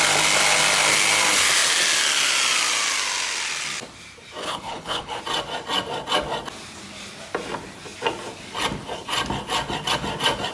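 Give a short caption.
Makita jigsaw cutting into a wooden board in three bursts, its motor winding down after each stop.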